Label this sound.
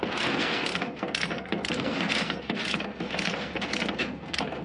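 chain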